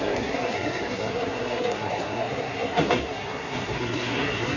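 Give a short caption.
Running noise inside a moving Keikyu 1500-series train car, with its ceiling Mitsubishi Linedelia fan running.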